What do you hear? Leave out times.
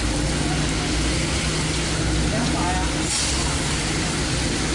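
Steady din of heavy rain mixed with road traffic, a deep rumble underneath, with a few sharp clicks.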